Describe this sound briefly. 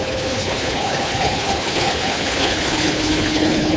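Waterfall rushing steadily close to its base: a loud, even wash of falling water with no breaks.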